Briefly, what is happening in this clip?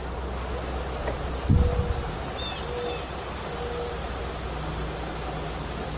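Steady chorus of crickets and other insects, a fast pulsing high trill.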